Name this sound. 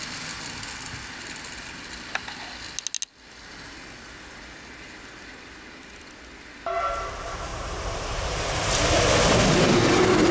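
train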